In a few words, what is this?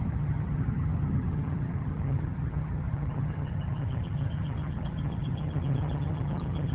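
vehicle engine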